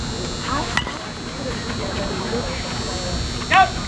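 A softball bat striking a pitched ball about a second in: one sharp crack, the loudest sound here. A player gives a short shout near the end.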